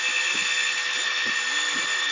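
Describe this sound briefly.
Bandsaw running.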